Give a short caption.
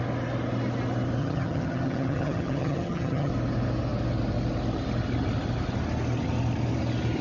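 Engine of ground-support equipment beside a parked C-130 Hercules (ground power unit or tow tractor) idling steadily, a low even hum with no change in speed.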